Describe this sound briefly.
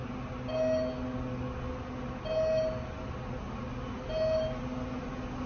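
Thyssenkrupp machine-room-less traction elevator car travelling, with a steady hum.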